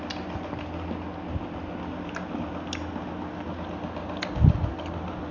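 A few sharp, isolated clicks, with a low bump about four and a half seconds in, over a steady low hum: mouth and handling noises as a drink from a plastic pouch is tasted and the pouch is moved about.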